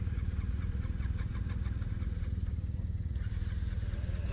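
BMW R1200GS flat-twin engine idling steadily, with an even low pulse.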